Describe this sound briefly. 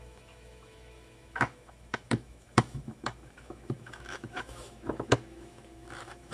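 Plastic LEGO bricks clicking and tapping on a wooden tabletop as pieces are handled and pressed together, in a series of short, sharp clicks.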